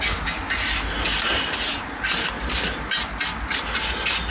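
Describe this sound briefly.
A paintbrush rapidly stroking liquid rust converter onto a metal exhaust heat shield, in quick repeated rubbing strokes.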